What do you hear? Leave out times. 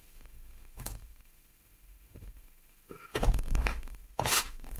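Shrink-wrap plastic being torn and crinkled off a sealed Topps Tribute baseball card hobby box.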